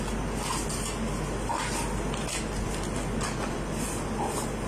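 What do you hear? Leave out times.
Sheets of white wrapping paper being handled for wrapping sandwiches.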